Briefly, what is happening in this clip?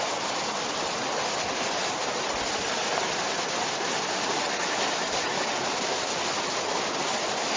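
A mountain stream's riffle rushing steadily over rocks.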